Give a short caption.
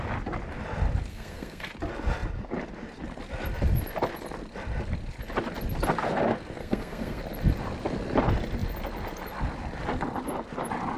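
Mountain bike descending a rough, rocky trail: a continuous irregular clatter of knocks and rattles from the tyres, chain and frame hitting rocks and bumps.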